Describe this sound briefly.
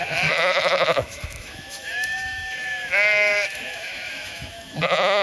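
Zwartbles sheep bleating over and over, a dozen or so separate calls from the flock.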